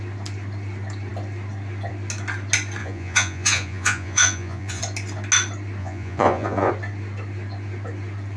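Metal spoon clinking against a glass bowl while scooping tomato sauce: about half a dozen sharp, ringing clinks between two and a half and five and a half seconds in, then a louder short scrape. A steady low hum lies underneath.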